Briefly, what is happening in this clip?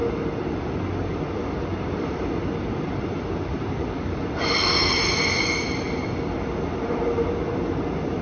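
Seoul Subway Line 2 electric train running into an underground station behind platform screen doors: a steady rumble of the cars rolling along the track.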